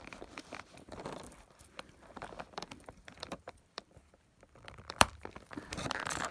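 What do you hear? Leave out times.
Plastic toy packaging rustling and crinkling as a fashion doll is freed from its box, with sharp clicks and snips of scissors cutting the plastic ties and holders.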